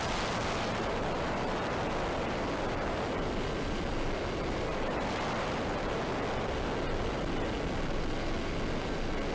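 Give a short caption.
Loud wind rush over the microphone of a camera riding on a model airplane.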